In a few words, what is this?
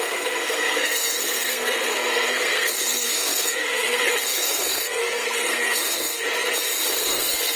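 angle grinder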